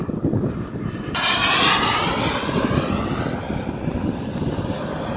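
Radio-controlled turbine model jet flying past. Its sound comes in suddenly about a second in, then falls in pitch and fades as it passes.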